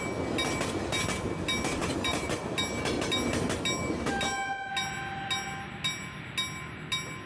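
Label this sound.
train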